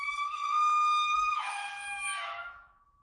Recording of squeaky metal, lattice gates. The phonogram is processed after recording. Mainly, removing background noise.
Enjoy it. Please, share links to your work where
this sound was used.
Note: audio quality is always better when downloaded.